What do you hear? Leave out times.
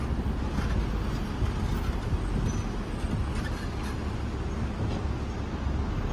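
Hong Kong double-decker tram running along its street track, heard from the upper deck with open windows: a steady rumble of the car on its rails mixed with street traffic.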